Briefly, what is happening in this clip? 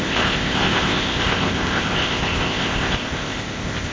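Go-kart engine running at speed on track.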